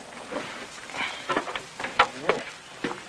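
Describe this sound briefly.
Scattered light knocks and clicks of a man climbing the steps into the cab of an International Harvester 2+2 tractor, over a steady hiss.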